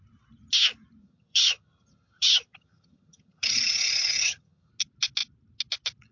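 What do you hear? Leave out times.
Male black francolin calling.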